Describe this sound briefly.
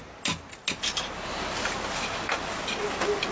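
Hand-carving boxwood.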